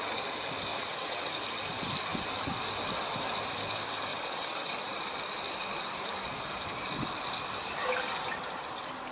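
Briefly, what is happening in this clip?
Diesel fuel pouring from a jerry can through its spout hose into a crawler tractor's fuel tank: a steady rush of fuel filling the tank.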